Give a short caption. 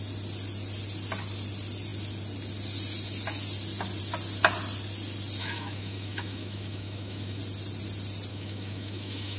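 Butter sizzling as it melts and foams in a nonstick frying pan, with a wooden spoon stirring it and now and then ticking against the pan. A steady low hum runs underneath.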